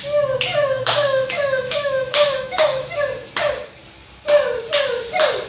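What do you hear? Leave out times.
Puppies yipping.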